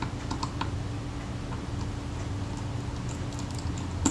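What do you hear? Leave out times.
Sparse, irregular small metal clicks and taps of a small screwdriver and parts on a Kodak Retina Reflex IV's top plate as the film advance lever is unscrewed and lifted off.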